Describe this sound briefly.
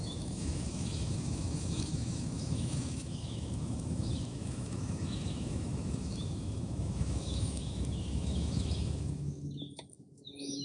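Clinks and scrapes of metal camp cookware as bannock batter is stirred and spooned into a frying pan over a wood fire, with a rough scraping stretch early on and scattered sharp clicks.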